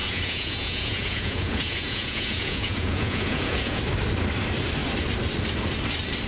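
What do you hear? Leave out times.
Loaded crude oil tank cars of a long freight train rolling past: a loud, steady rumble and rush of steel wheels on the rails.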